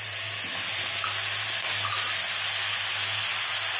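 Chopped bell peppers sizzling in hot oil in a nonstick kadhai as they are tipped in and moved with a spatula, with a few light clicks of pieces and spatula against the pan about one and two seconds in.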